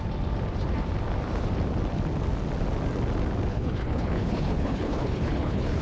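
Heavy wind noise on a camera microphone mounted outside a moving Subaru Crosstrek: a steady, loud rush with no distinct engine note.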